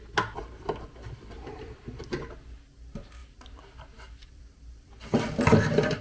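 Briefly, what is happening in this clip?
Small hand tools at work on a wooden box: a screwdriver and loose hinge screws give scattered faint clicks and scrapes.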